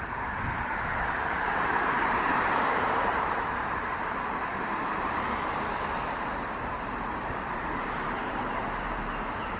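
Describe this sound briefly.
City street traffic: vehicles passing on the road in a steady wash of noise.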